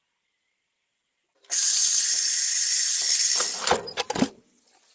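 Steam hissing hard and steadily out of a multicooker's pressure-release valve as the pressure is let off after pressure cooking; it breaks off after about two seconds. A few sharp plastic clunks follow as the pressure lid is twisted and lifted.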